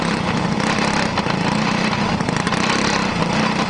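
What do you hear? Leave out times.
Caged dirt-track racing kart's small engine running steadily at racing speed, recorded from the onboard camera on the kart.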